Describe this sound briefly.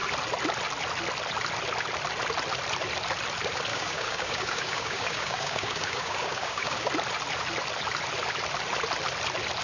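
Heavy rain pouring onto a flooded road, a dense steady rushing hiss with water running and splashing over the road.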